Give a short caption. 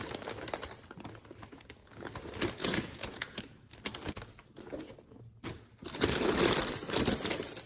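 Paper takeout bag and paper food wrappers rustling and crinkling as hands open the bag and pull items out, in irregular bursts with brief pauses between.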